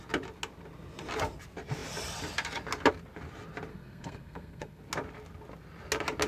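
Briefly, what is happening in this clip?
Small irregular clicks and brief scrapes of bent metal body clips being worked onto the posts through a hard plastic RC truck body shell, with fingers handling the shell.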